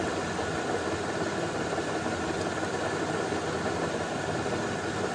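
Steady background hiss and low hum of room noise picked up by the microphone, with a couple of faint clicks about one second and nearly two and a half seconds in.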